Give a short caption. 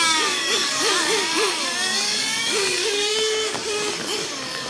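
Several 1/10 scale nitro RC cars' small two-stroke glow engines buzzing at high pitch, each revving up and falling back over and over, their notes overlapping.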